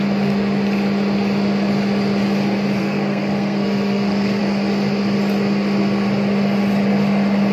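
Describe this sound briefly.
Steady hum of a rolled ice cream machine's refrigeration unit beneath its frozen steel pan, with a metal spatula scraping and tapping the ice cream mixture across the pan.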